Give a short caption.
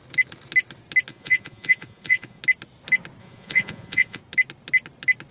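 Redtiger F7N dash cam's touchscreen click tone: short high beeps as the menu is tapped.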